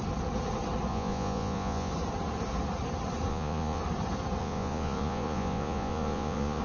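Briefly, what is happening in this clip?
Electric commuter train standing at a station platform, a Keisei 3500-series, with its onboard equipment giving a steady hum and a faint steady tone.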